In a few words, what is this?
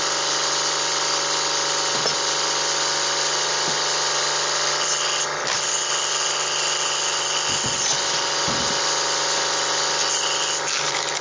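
pressure washer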